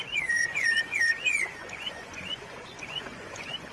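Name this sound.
birds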